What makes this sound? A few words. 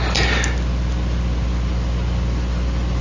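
computer mouse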